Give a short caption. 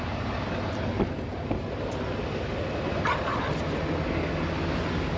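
Diesel semi-truck engine idling with a steady low hum.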